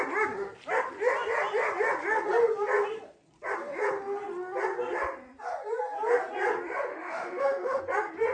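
Several dogs, Jack Russell terriers among them, yapping and yelping excitedly over one another in a constant overlapping chorus, with a short break about three seconds in.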